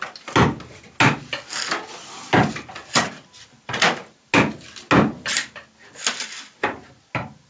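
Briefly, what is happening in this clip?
Wooden mallet striking the back of a froe again and again, splitting roof shingles off a wooden block.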